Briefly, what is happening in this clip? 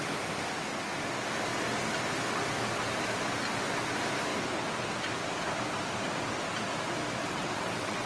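Steady rushing noise of a confectionery factory floor, an even hiss with no distinct machine rhythm or tone.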